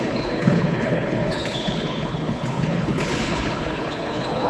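Floorball in play in a sports hall: sticks clacking against the plastic ball and the floor, short shoe squeaks on the court, all echoing in the large hall. Players' shouts rise near the end.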